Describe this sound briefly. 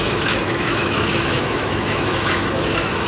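Line-following robot's small geared DC motors, 900 RPM ones, whirring steadily as it drives the track, over faint chatter in the hall.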